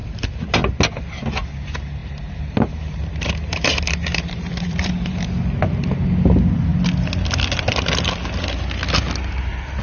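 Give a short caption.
Clear plastic bag crinkling and rustling in two dense bursts, with many scattered clicks and crackles, as a new rubber turbo intake hose is handled in its packaging.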